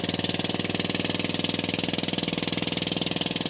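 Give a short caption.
Outrigger fishing boat's engine running steadily, a constant layered hum, with an even hiss above it.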